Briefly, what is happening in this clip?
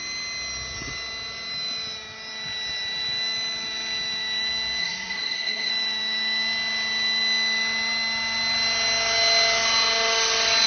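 Radio-controlled scale Gazelle model helicopter in flight: a steady high whine from its rotors and fenestron ducted tail fan.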